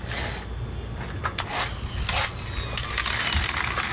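Small plastic toy trucks being handled, giving a series of light clicks and knocks with brief scuffs and rustling, busier near the end.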